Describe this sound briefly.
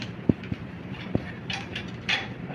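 Clothes hangers clicking and clattering against a hanging rail as laundry is hung up to dry, in many short, irregular clicks.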